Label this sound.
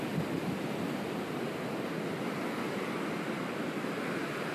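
ocean surf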